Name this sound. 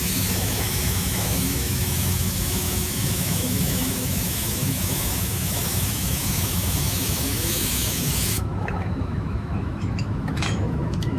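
spray gun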